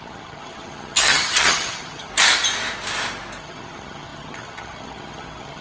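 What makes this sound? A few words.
knocks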